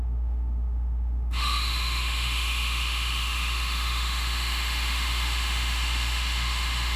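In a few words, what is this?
hair trimmer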